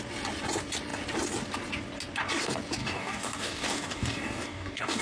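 A person eating sheep's head meat: chewing and lip-smacking with the mouth full, many short sounds at uneven intervals.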